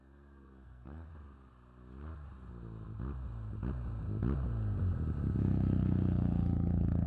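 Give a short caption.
Arctic Cat snowmobile engine revving up and down as the sled rides over the snow and comes closer.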